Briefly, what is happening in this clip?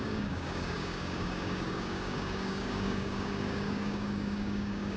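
KTM RC 390's single-cylinder engine accelerating under the rider.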